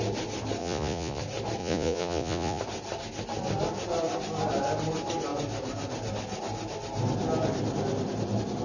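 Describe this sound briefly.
Pencil scratching on paper in quick back-and-forth shading strokes, a continuous rubbing.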